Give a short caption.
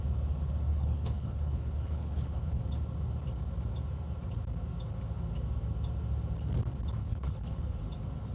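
Engine and road noise of an MCI D4505 motor coach heard from inside the cabin while it drives, a steady low rumble with a few short hisses.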